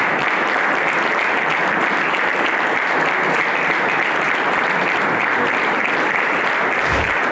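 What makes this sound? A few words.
applause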